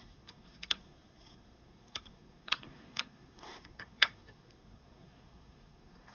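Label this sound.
hex driver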